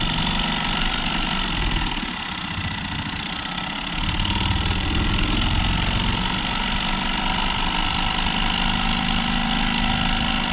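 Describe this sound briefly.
3D-printed pulse motor.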